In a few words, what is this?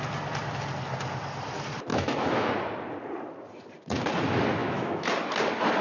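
explosion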